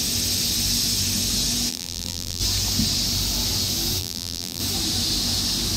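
A steady, high-pitched chorus of cicadas shrilling without a break, with faint low rumble beneath.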